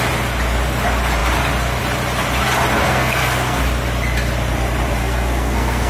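Tracked excavator's diesel engine running steadily while it digs into demolition rubble, with scattered knocks and scraping of broken masonry.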